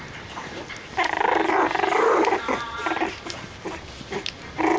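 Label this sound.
puppy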